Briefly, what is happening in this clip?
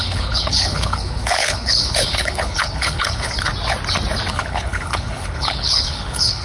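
Giant panda chewing a bamboo shoot: rapid, repeated crunching bites.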